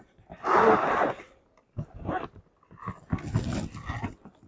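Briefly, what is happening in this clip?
Scattered scraping and handling noises, in short irregular bursts, as a corrugated plastic nuc box is shifted on a hive's lid.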